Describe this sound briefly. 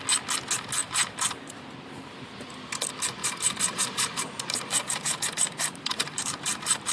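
A socket ratchet clicking rapidly as the thermostat housing bolts are tightened down. It goes in several runs with short pauses between them.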